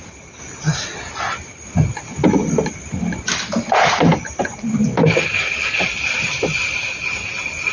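Wooden boat knocking and clattering as an angler stands and grabs a rod, with sharp knocks about 2 to 5 seconds in, the loudest two near the middle. Under it, night insects keep up a steady high-pitched chirring.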